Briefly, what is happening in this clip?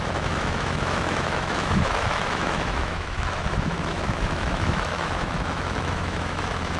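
Steady rain falling, an even hiss over a constant low rumble.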